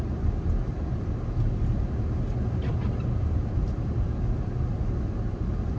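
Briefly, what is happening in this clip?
Steady low rumble of a car driving along, with road and tyre noise.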